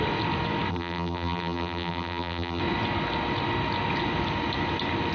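Cat lapping water from a plastic basin: soft, regular laps about three a second over a steady background hiss.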